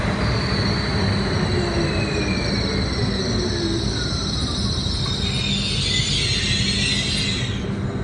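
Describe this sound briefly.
A Stadler FLIRT 3 electric multiple unit (DB class 1428) pulling in and braking to a stop, with rail and wheel noise. Its drive whine falls slowly in pitch as it slows.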